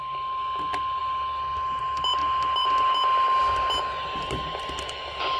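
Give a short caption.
NOAA Weather Radio warning alarm tone, the steady 1050 Hz tone that signals a warning, playing through a Midland WR120 weather radio's speaker, growing louder as the volume is raised.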